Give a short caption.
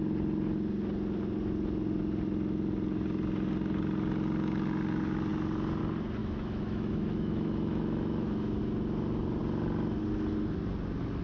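Harley-Davidson V-Rod V-twin engine accelerating through the gears.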